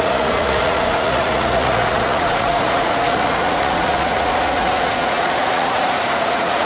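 DJI FPV drone's motors and three-blade Gemfan Hurricane 5536 props in flight: a steady whine that wavers slightly in pitch over a rush of air noise.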